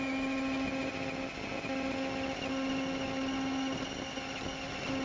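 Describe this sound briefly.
Radio-controlled Summit truck's electric motor and gearbox whining as it drives over grass.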